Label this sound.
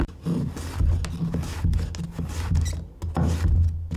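knife chopping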